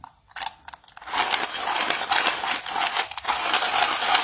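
A coloured pencil being sharpened in a pencil sharpener: a few light clicks, then from about a second in a continuous rasping as the blade shaves the pencil.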